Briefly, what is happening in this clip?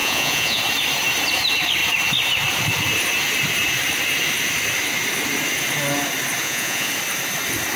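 Forest ambience: a steady high-pitched insect drone.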